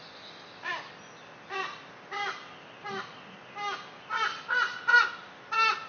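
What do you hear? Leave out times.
A bird giving a series of short calls.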